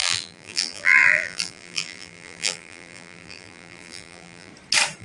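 Plastic flip-lock leg clips on a tripod being snapped open and shut, a series of short sharp clicks spread irregularly, with one louder snap near the end. A brief higher-pitched call sounds about a second in.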